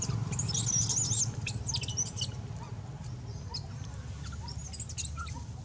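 Baby macaque screaming in shrill, wavering squeals, in a run about half a second in and again briefly near the end, over a steady low hum.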